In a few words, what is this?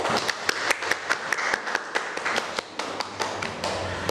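applause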